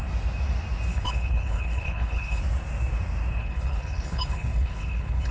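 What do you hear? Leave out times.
Wind buffeting the microphone in a steady low rumble.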